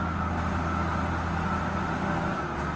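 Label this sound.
wheel loader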